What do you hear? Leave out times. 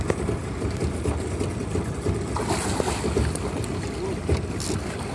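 Steady rushing ambience of a small aluminium fishing boat on a river, with scattered knocks and a few brief louder bursts.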